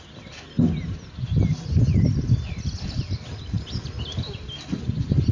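Pigs grunting in low, rapidly pulsing bouts, with small birds chirping in the background and one sharp click about half a second in.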